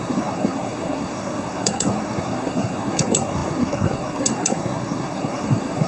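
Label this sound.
computer mouse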